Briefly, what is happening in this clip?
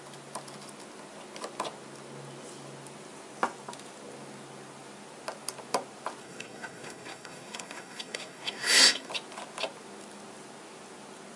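Small screwdriver clicking and ticking on the screws and plastic midframe of an opened Nexus 5 smartphone as it is unscrewed, in irregular light clicks.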